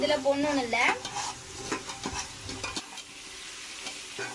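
Steel ladle stirring and scraping a thick masala paste frying in oil and ghee in an aluminium pressure cooker, with a soft sizzle and scattered scrapes against the pot's bottom. The masala is being fried down until the oil and ghee separate from it.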